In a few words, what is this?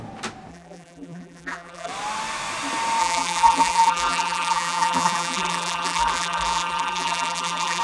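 hair dryer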